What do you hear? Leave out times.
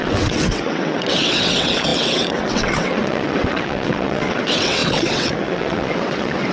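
Mountain stream rushing steadily, with rubbing and knocks from the body-worn camera being jostled while a hooked trout is played.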